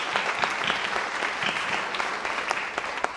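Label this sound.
applause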